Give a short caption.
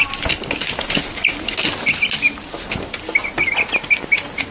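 Chickens pecking grain from a plastic bowl feeder: light, irregular taps of beaks on grain and plastic.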